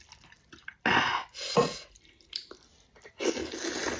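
A person slurping rice noodles of bún bò Huế with broth, in two wet, hissing bursts, about a second in and again near the end.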